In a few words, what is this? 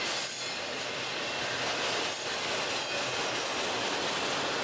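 freight train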